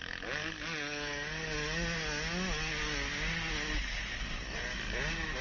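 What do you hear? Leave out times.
Dirt bike engine running hard along a motocross track.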